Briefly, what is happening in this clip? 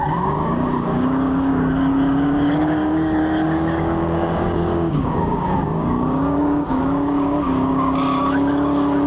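Foxbody Mustang's 5.0 (302) V8 revving hard.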